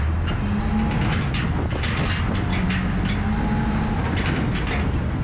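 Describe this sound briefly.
A truck towing a flatbed equipment trailer loaded with a skid steer loader: a steady low rumble of engine and road, with the trailer and its load clanking and rattling in frequent sharp knocks.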